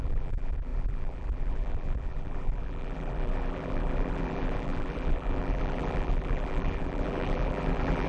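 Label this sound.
jet airliner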